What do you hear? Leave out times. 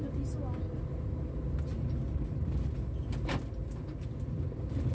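Cabin sound of a 2007 Daihatsu Terios TX with a manual gearbox being driven slowly along narrow streets: its 1.5-litre four-cylinder engine and the tyres make a steady low drone. Scattered knocks and rattles come through as the car goes over the uneven road.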